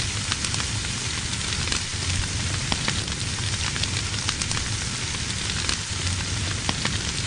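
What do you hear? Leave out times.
Bacon frying: a steady sizzle with frequent small pops and crackles.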